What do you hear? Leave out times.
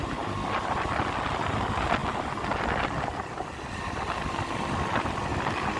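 Steady motorcycle riding noise: engines running at road speed, with wind rushing over the microphone.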